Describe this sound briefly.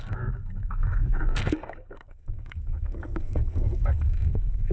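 Muffled underwater rumble picked up by an action camera in its housing as a spearfisher swims, with a few brief rising and falling squeaks.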